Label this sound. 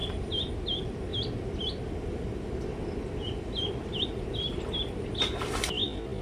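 duckling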